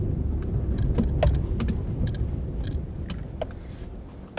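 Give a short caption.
Car interior while driving slowly: a steady low engine and tyre rumble with scattered small clicks and rattles.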